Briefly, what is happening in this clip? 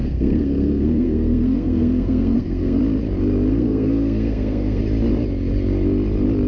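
Dirt bike engine running steadily under load as the bike rides a trail.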